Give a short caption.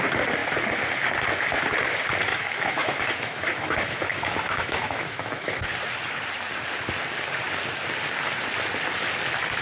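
Rustling and crackling of people pushing through dense brush.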